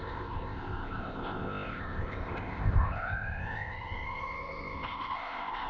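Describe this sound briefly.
Emergency vehicle siren wailing: a slowly falling tone.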